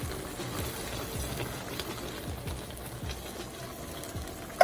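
Pan of curry grouper head simmering and bubbling on high heat as canned coconut milk is poured over it. A single short, sharp sound comes near the end.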